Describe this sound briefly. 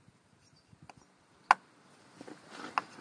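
A hammer tapping a block of wood held against a plug, driving it into the camshaft bore of a tractor engine: sharp knocks in short groups of two or three, repeated many times.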